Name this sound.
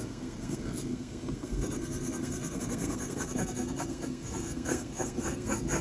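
colored pencil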